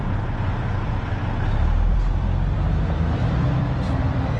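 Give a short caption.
Semi truck's diesel engine running steadily with a deep, constant hum, with scattered light clicks and knocks over it.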